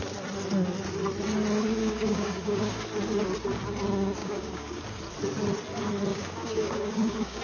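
Bees buzzing in flight: several overlapping drones that waver in pitch.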